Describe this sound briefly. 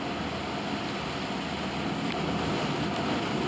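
De Havilland Canada Dash 8-100 twin turboprop on approach.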